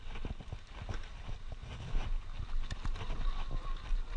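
Mountain bike rolling over a rough dirt trail, its frame and parts rattling with irregular knocks and clicks over the bumps, with a steady low wind rumble on the handlebar camera's microphone.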